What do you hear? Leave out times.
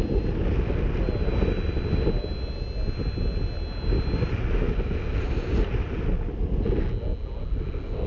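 Airflow buffeting the camera's microphone during a paraglider flight: a loud, steady low rush of wind noise. A thin high tone sounds on and off above it.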